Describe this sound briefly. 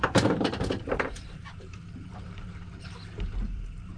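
A boat's outboard motor idling steadily, with scattered knocks and clatters over it.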